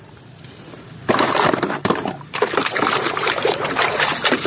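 Muddy water sloshing and splashing in a plastic basin as a toy crocodile is scrubbed in it by hand, starting about a second in and going on with a brief lull midway.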